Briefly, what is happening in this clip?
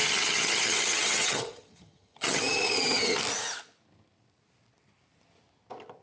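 Milwaukee M18 FUEL Gen 3 impact driver boring into wood with a 3/8-inch paddle bit.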